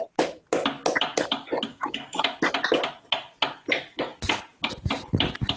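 Hands clapping in quick, irregular claps, several a second, from more than one person.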